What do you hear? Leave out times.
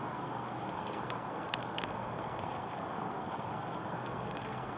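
A newly lit fire of birch bark and twigs crackling faintly: a handful of sharp snaps over a steady low hiss.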